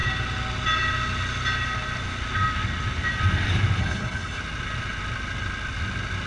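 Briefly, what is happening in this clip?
Motorcycle engine running at low speed with wind noise on the microphone.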